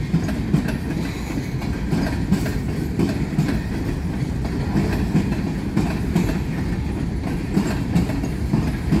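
Covered hopper freight cars rolling past close by: a steady rumble of steel wheels on rail, with short irregular knocks as the wheels cross the rail joints.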